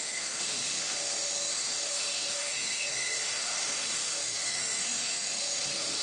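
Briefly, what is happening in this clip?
Paint brush handle making machine running: electric motors and spinning cutters turning wooden handle blanks. It makes a steady dense hiss with several held tones over it, without a break.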